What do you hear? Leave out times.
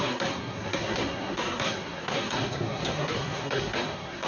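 Dolonchapa Express passenger train passing at speed.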